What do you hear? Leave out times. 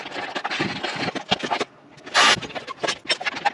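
Scraping and rubbing with scattered small clicks, from hands and tools handling parts in an engine bay.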